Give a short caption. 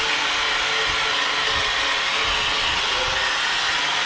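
Small air-powered wire brush scrubbing rust off a cast-iron casting, its whine rising and falling as it bogs and frees up against the metal.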